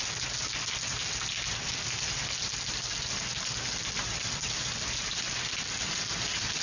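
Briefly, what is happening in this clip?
Steady spring rain, an even hiss with many individual drops striking close by.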